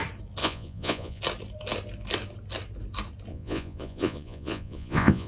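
A person chewing a mouthful of raw green pepper with steady wet crunches, about two a second. The loudest crunch comes about five seconds in.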